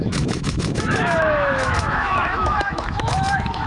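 Several men shouting at once on a football pitch, their calls overlapping. There is a run of sharp clicks in the first second.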